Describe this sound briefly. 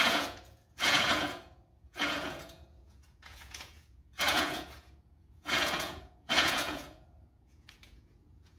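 Old Silent Scott's Deluxe push reel mower, its reel turned by hand in short strokes so the blades scrape along the bed knife: about ten loud scraping strokes after a few faint clicks. This is the scrape left after backlapping and a bed-knife adjustment that still leave the cut not great.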